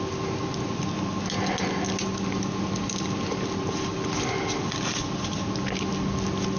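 Gloved hands tearing open and peeling a stone-baked Beni Azuma sweet potato: soft squishing of the hot flesh and skin, with a scatter of short sharp crackles and clicks over a steady low hum.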